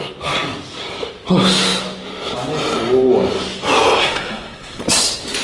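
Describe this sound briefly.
A man breathing hard in heavy gasps and exhales, with a few short groans, exhausted just after the final rep of a hard leg-training set.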